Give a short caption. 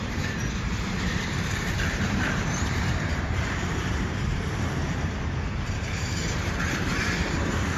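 Double-stack container cars of a freight train rolling past close by: a steady, loud rumble of steel wheels on rail, with occasional faint clanks.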